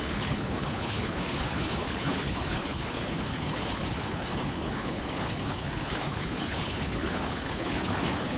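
Steady low rumble of a harbour ferry with water washing, and wind buffeting the microphone.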